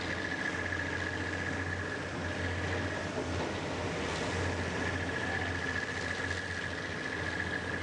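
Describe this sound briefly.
Cat 385B LME excavator's diesel engine running steadily under working load as it digs and swings.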